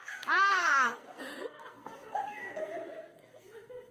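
People laughing, loudest in the first second, then dying down to quieter laughter and murmuring.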